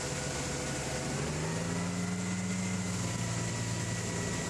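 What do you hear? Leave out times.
Motorboat engine running under load while towing a tube.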